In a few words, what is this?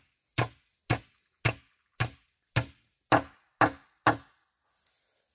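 chopping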